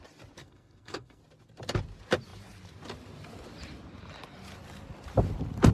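Knocks, clicks and rustles of someone climbing out of a car with a phone in hand, with two heavy thumps near the end, the second of them the car door being shut.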